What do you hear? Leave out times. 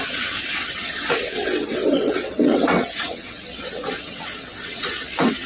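Shrimp in sweet chili sauce sizzling in a wok over a gas flame while a spatula stirs and scrapes, with sharp clicks and knocks of the spatula against the wok.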